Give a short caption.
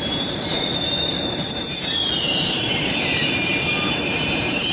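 Wheels of an EH200 electric locomotive squealing against the rails as it moves along the station tracks.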